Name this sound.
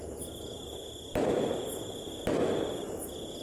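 fireworks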